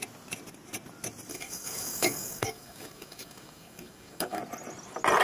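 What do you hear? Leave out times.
Scattered metallic clicks and clinks of an adjustable wrench and a brass LP hose fitting being unscrewed from a gas burner.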